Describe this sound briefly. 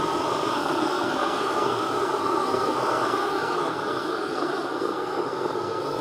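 Hose-fed blowtorch flame running steadily as it chars a chainsaw-carved wooden pumpkin, burning off the fuzz left by the chainsaw and sealing the wood. The pitch wavers slightly as the torch is moved.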